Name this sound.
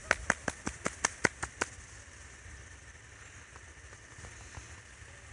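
clicks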